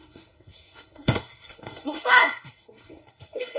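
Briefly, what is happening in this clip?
A child's voice.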